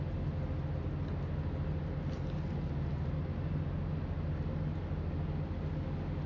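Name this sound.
diesel engine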